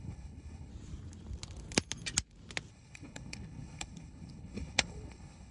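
Campfire of freshly lit split-wood kindling and a log burning, with scattered sharp crackles and pops, the loudest about two seconds in and at five seconds, over a low steady rumble.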